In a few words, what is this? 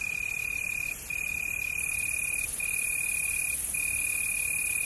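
cricket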